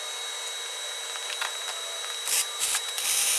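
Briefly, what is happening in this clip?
Workshop power tool running with a steady high whine, over scattered crackling and knocks.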